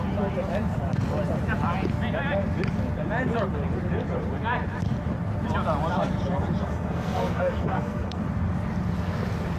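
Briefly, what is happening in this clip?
Soccer players calling and shouting across an outdoor pitch.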